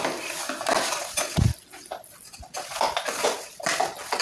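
Raw chicken pieces being mixed by hand with spices and oil in a metal bowl: irregular soft knocks and wet handling sounds against the bowl, with a dull thump about one and a half seconds in.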